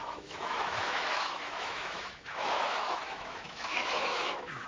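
Plasterers' steel trowels and floats sweeping across a wet stucco color coat, a scraping swish in repeated strokes that swells and fades about once a second.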